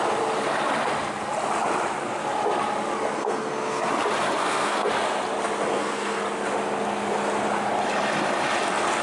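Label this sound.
waves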